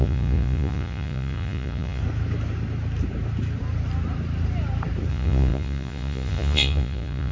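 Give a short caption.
Motorcycle being ridden along a street: a steady low rumble of engine and wind on the microphone.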